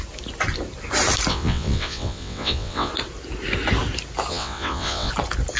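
Dog faintly chewing and crunching a macaron, with small irregular bites and mouth clicks.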